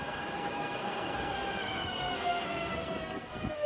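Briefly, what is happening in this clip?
Flytoget electric multiple unit rolling into the station as it slows.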